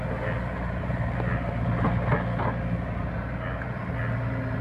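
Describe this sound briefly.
SDLG hydraulic excavator's diesel engine running steadily as the machine digs in wet mud. A few sharp knocks from the bucket and arm are spread through it.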